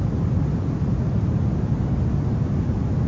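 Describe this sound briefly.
Steady sleep-aid white noise, weighted toward the low end so it sounds like a deep, even rush, with no changes or breaks.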